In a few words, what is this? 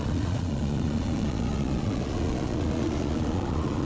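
street sweeper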